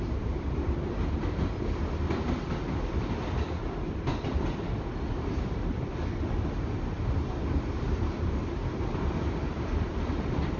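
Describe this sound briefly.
Bombardier-built R62A subway car accelerating out of a station, heard from inside.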